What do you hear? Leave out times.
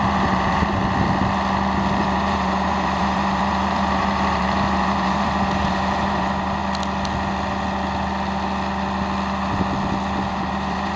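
Allis-Chalmers HD11 crawler dozer's diesel engine running steadily as the machine pushes a pile of brush.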